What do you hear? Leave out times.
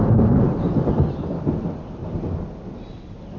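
Rubbing, scraping and dull knocks of hands handling a plastic fan blade hub against the motor.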